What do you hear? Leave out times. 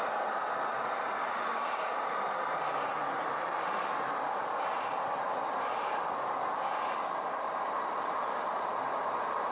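Radio-controlled model construction machines running: a steady mechanical whirring from their drives and gears, with a few faint clicks.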